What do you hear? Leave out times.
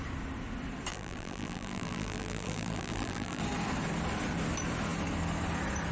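Steady rumble of a motor vehicle running nearby.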